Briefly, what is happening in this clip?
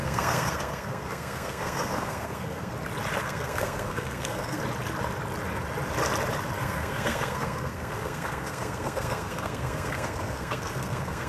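Wind on the microphone and water lapping, with a steady low boat-engine hum underneath.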